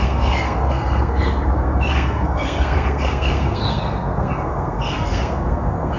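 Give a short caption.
Birds chirping and calling in a steady stream of short calls over a constant low background rumble.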